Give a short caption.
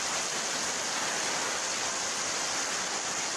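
Steady heavy rainfall.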